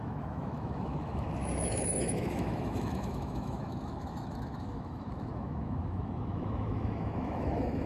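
Street traffic noise, a steady rumble of passing cars that swells and fades, with a brief thin high squeal about one and a half seconds in.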